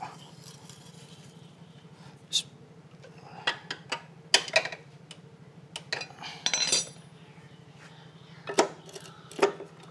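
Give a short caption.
Metal hand tools clinking and clattering on motorcycle engine parts during repair.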